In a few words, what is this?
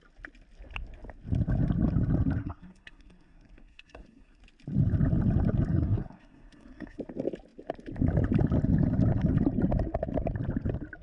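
water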